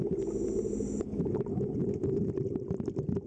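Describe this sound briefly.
Underwater sound heard through a camera's housing.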